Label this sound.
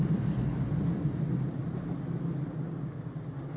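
electric train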